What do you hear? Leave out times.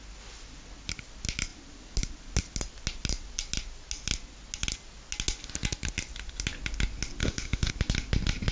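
Fingernails tapping and scratching on a metal aerosol can of spray cream, close to the microphone: a fast, irregular run of sharp taps.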